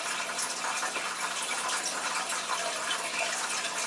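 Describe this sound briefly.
Aquarium water trickling and bubbling steadily, a continuous fine crackle of splashing, over a steady low hum.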